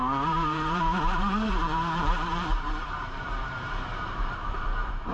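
Yamaha YZ125 single-cylinder two-stroke dirt bike engine on the throttle, its pitch wavering up and down. It eases off about halfway through, then revs up sharply again just before the end.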